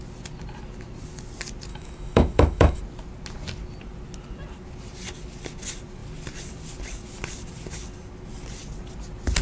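Trading cards and a plastic card holder handled on a tabletop: three quick, sharp knocks a little over one and a half seconds in and one more near the end, with faint light clicks of cards in between.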